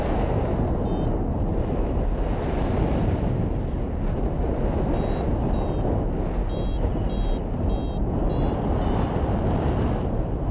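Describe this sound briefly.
Strong wind rushing over the microphone of a paraglider in flight. A paragliding variometer beeps rapidly in four bursts of short high tones, signalling that the glider is climbing in lift.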